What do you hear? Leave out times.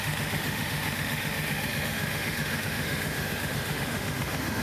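Triumph Thunderbird LT's 1,699 cc parallel-twin engine idling steadily.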